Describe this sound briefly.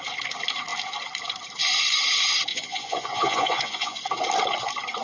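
Scuba diver breathing through a regulator underwater.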